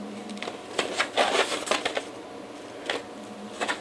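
Cardboard vinyl record jackets being handled: soft rustling and short sliding scrapes as an LP sleeve is set down and the next one picked up.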